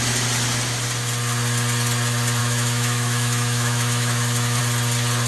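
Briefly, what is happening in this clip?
Rotary brass-case feeder running: a steady electric machine hum under the scraping and jostling of brass cartridge cases on the turning plate.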